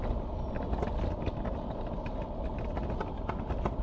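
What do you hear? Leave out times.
Electric scooter ridden at speed: a steady motor whine over tyre and road noise, with wind buffeting the microphone and frequent small rattles and knocks over the bumps.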